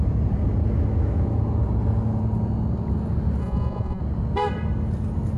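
A single short car-horn toot about four and a half seconds in, over a steady low rumble.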